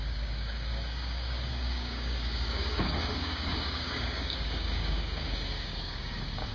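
Engine of a lifted Toyota pickup running low and steady as the truck crawls over a concrete ledge, with a sharp knock about two and a half seconds in.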